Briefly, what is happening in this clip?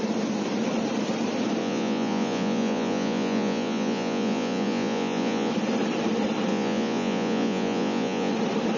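Belt-driven drum wheat thresher running steadily while wheat bundles are fed into it: a loud, continuous mechanical drone with a steady low hum.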